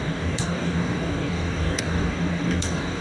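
Steady low hum of an electric fan, with three short sharp clicks spread across it, the first and last the loudest.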